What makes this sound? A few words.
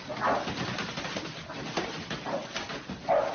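dog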